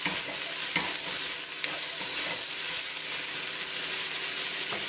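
Chopped vegetables sizzling in hot oil in a deep enamel soup pot as a silicone spatula stirs them, with a few soft scrapes of the spatula over the steady hiss.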